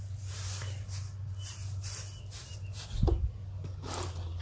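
Woven plastic sacks rustling as they are moved over a wire-mesh cage, with a dull thump about three seconds in. A steady low hum runs underneath.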